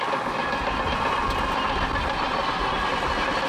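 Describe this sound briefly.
Bulldozer's diesel engine running hard with its steel tracks clattering.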